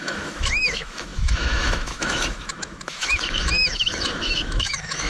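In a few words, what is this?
metal detector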